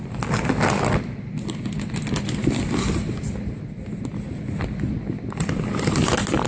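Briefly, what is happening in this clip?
Plastic packaging crinkling and rustling as balloon packets and a bagged balloon pump are handled.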